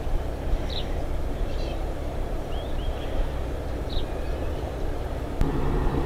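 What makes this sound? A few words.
bird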